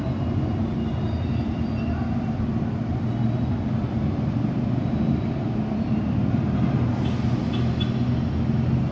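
Steady low rumble of distant city traffic with a faint hum, and a few faint ticks near the end.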